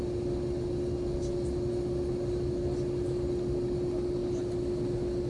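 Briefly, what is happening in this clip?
Cabin noise inside an Airbus A330-300 taxiing to the gate: a steady low rumble with one steady held tone over it.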